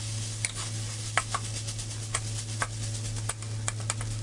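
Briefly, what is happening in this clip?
A metal spatula scraping and tapping rapidly against a steel wok as rice is stir-fried, over a steady sizzle and a low hum.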